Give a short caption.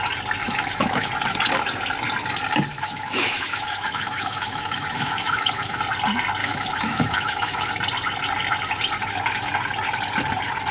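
Tap water running steadily into a sink, with a few sharp knocks and clicks over it, two of them louder in the later part.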